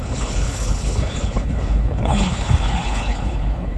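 Steady low rumble in a parked car's cabin, with a faint short vocal sound a little past halfway through.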